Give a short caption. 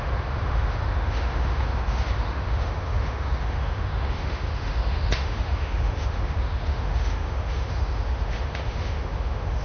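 Woodland ambience: a steady low rumble under a soft even hiss.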